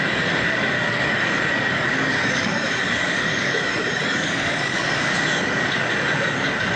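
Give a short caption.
O-gauge model tram running along its layout track under a steady background din.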